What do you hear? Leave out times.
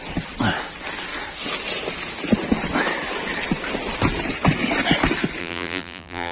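Footsteps crunching and scuffing over a gravelly forest floor strewn with leaf litter, in irregular steps over a faint steady hiss.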